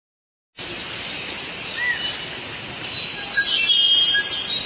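Forest ambience with birds chirping and whistling over a steady background hiss, starting about a second in.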